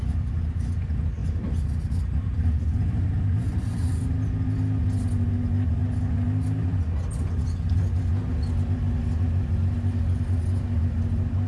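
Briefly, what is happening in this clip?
Truck engine running at low speed while the truck reverses: a steady low drone, its pitch rising and falling slightly.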